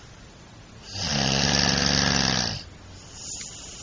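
A sleeping man snoring: one long, loud snore starting about a second in and lasting about a second and a half, followed by a faint breath.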